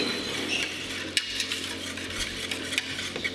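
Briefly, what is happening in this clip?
Wire balloon whisk beating a vinaigrette in a stainless steel bowl: a rapid run of metallic clinks and scrapes as the wires strike the sides of the bowl.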